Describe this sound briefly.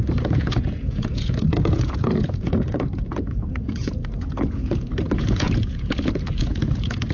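Steady low rumble of wind and water around a plastic kayak at sea, with scattered knocks and clatter as fish are hauled in on a multi-hook line and handled over the side.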